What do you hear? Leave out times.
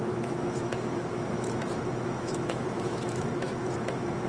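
Scattered faint clicks of a computer mouse and keyboard over a steady room hum with a faint held tone.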